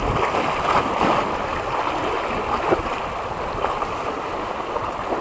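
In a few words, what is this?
wind and waves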